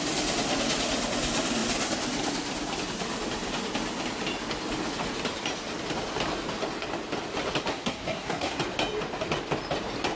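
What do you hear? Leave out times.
Mason County Logging Co. #7, a 2-6-2 tank steam locomotive, passing close.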